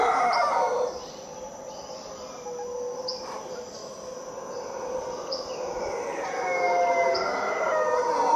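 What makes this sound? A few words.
howler monkey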